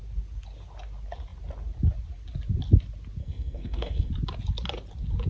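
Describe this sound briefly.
Great Pyrenees puppy chewing and crunching food.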